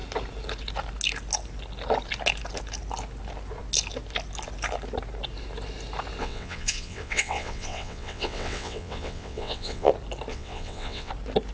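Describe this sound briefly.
Close-miked chewing of a mouthful of seafood with the lips closed: a steady run of wet smacks, squelches and sharp mouth clicks, over a steady low hum.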